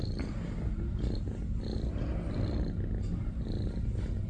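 Domestic shorthair tabby kitten purring steadily, a continuous low rumble, while being stroked and massaged.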